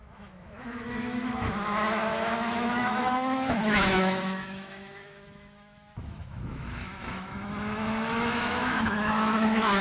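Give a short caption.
Rally cars passing one after another at full speed, four in all. Each car's engine revs hard, its note climbing as it comes closer, and is loudest as it passes, with a sharp crack at that moment.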